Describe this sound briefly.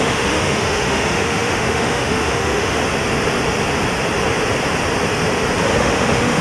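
Water gushing through an opened reservoir sluice gate, a steady rushing sound that is even throughout. The gate has been opened to release irrigation water into the canals.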